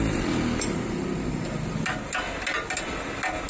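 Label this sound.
hand tools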